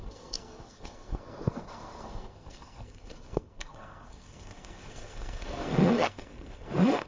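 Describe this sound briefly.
Freezer frost crunching as it is scraped and scooped by a plastic-gloved hand and bitten and chewed.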